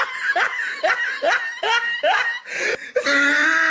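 A person laughing hard: a quick run of short 'ha' bursts, each rising in pitch, then one long drawn-out note about three seconds in.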